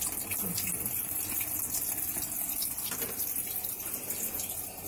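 Water pouring in two streams from the inlet into the drum of a Videocon Digi Zaara Plus top-loading washing machine as it fills at good pressure, a steady splashing.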